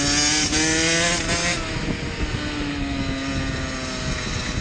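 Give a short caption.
Small two-stroke dual-sport motorcycle engine pulling up through the gears, its pitch climbing on each pull and dropping at each shift.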